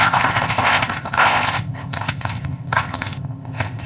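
Small plastic bead packet crinkling and rustling as it is handled: a dense run of crackling for about the first two seconds, then scattered clicks and rustles.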